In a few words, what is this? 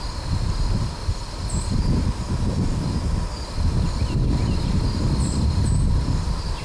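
wind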